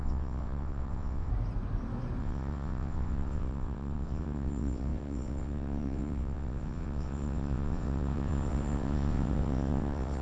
Expiatorio Plaza during the COVID-19 quarantine on the first day of phase 3.
This is a plaza where there is normally a lot of flow of people going by, but now there are very few people due to the quarantine that is lived at this time by the pandemic.
(I stopped to record while going for some medicine.)
I made this recording on April 21st, 2020, at 2:26 p.m.
I used a Tascam DR-05X with its built-in microphones and a Tascam WS-11 windshield.
Original Recording:
Type: Stereo
Esta es una plaza donde normalmente hay mucho flujo de gente pasando, pero ahora hay muy pocas personas debido a la cuarentena que se vive en este tiempo por la pandemia.
(Me detuve a grabar al ir por unas medicinas.)
Esta grabación la hice el 21 de abril 2020 a las 14:26 horas.
Guanajuato, México